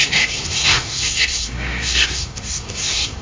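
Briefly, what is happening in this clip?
Charcoal stick scratching across sketchbook paper in many quick, irregular strokes, faint.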